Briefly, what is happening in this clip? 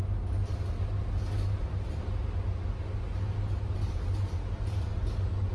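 Inside a transit bus on the move: the steady low drone of the engine and drivetrain under road noise, with short rattles from the body and fittings here and there.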